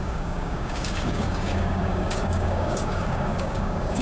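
A small kindling fire burning quietly, with a few faint crackles about two and a half and three seconds in, over a low steady hum.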